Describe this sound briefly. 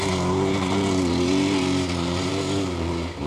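Dirt bike engine running at a steady, fairly high speed.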